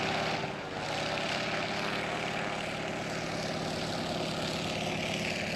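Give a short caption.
Piston radial engine and propeller of a small agricultural plane, running with a low throb.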